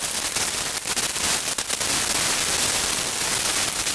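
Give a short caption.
Wet-sanding of a Toyota Probox's aluminium engine head cover by hand with P400 waterproof sandpaper, played back heavily sped up, so the sanding strokes blur into a steady crackling hiss.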